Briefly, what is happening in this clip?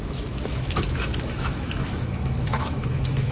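Wood fire in a metal stove's firebox being stoked with iron tongs: scattered crackles, clicks and knocks of burning wood shifting and metal touching metal, over a low steady hum.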